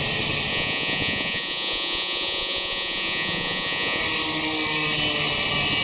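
Angle grinder with a thin cut-off disc cutting through steel angle iron: a steady, harsh, high-pitched grinding hiss that runs without a break.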